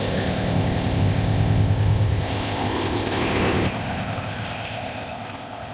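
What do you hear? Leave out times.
Auto-rickshaw (tumtum) engine running as it passes close by.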